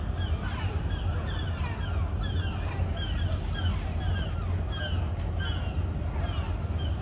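Many gulls calling over and over, short downward-sliding cries, over a steady low rumble.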